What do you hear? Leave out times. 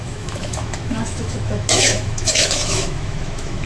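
Metal spoon scraping and clinking against an aluminium pan and a steel mixer-grinder jar as sautéed onions, tomatoes and dried red chillies are spooned into the jar.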